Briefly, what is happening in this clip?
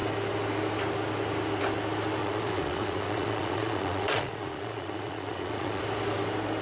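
Window air conditioner running in cooling mode, its fan and rotary compressor giving a steady hum.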